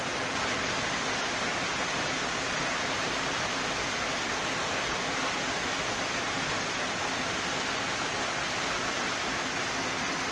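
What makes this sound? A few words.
rushing water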